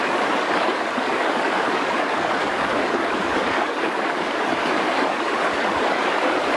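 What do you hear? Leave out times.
Loud, steady rushing of a fast, shallow river churning into white water.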